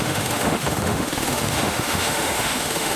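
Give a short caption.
Eurocopter EC120 Colibri helicopter running on the ground with its rotor turning: a loud, steady mix of Arrius turboshaft whine, rotor whirr and Fenestron tail fan, with a steady high-pitched whistle over it.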